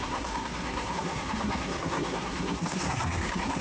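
Single-cylinder Dongfeng diesel engine running steadily with a rapid, even knocking beat. A hiss joins in about three seconds in.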